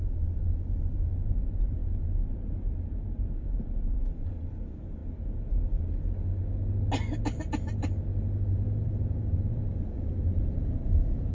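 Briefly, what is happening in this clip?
Steady low rumble of a car's engine and tyres heard inside the cabin while driving.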